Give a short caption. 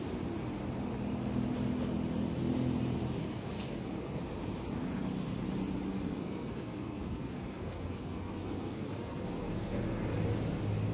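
Distant GE C39-8 diesel-electric locomotives running in a rail yard, a low engine hum whose pitch shifts up and down as they work, over a steady wash of city traffic noise.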